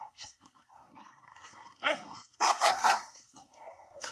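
Young American Bully dogs growling and barking as they play-fight in a group, with the loudest barks about two to three seconds in.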